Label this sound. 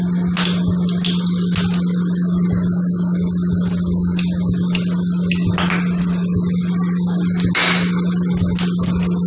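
frying cumin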